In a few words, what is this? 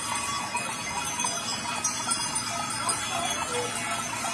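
animal bells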